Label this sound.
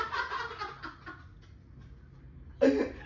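laughter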